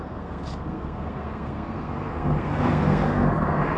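Road traffic: a motor vehicle passing close by, growing louder from about two and a half seconds in over a steady low rumble.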